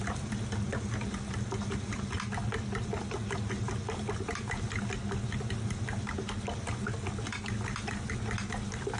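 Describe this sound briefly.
A fork beating raw eggs in a glass baking dish: quick, irregular clicks of the fork against the glass with the wet slosh of the egg, over a steady low hum.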